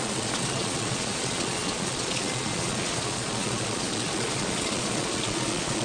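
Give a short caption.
Steady hiss of water bubbling and churning in aerated live-fish tanks.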